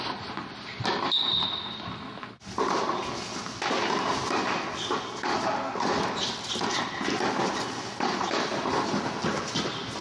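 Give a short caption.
Tennis rally on an indoor hard court: irregular sharp knocks of racket strikes and ball bounces, echoing in the hall.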